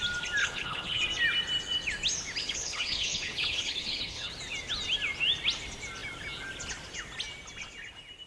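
Several birds chirping and whistling in the background: many overlapping short calls and rising and falling whistles. The sound fades out near the end.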